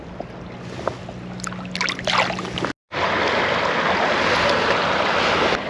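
Small splashes in shallow creek water as a fish is let go by hand. After an abrupt cut, a steady rushing noise that stops suddenly near the end.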